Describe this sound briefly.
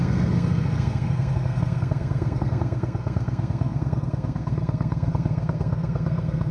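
2008 Harley-Davidson Street Glide's stock 96-cubic-inch fuel-injected V-twin, breathing through SuperTrapp dual exhausts, fires up and settles into a steady idle.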